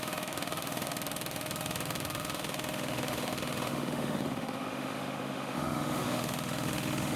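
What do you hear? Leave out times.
Single-cylinder diesel engine of a two-wheel walking tractor running steadily under load as it hauls a loaded trailer through mud. The engine note changes abruptly several times.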